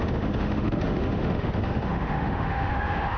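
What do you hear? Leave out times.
Onboard sound of a stock car racing.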